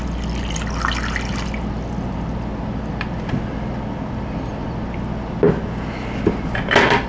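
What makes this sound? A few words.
pouring water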